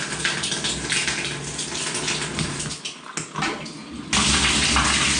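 Water pouring from an open copper pipe stub and splashing on a tiled shower floor. The flow is shut off about two and a half seconds in, dwindling to a trickle, then turned back on with a sudden gush a little over a second later as the Grohtherm SmartControl valve is worked.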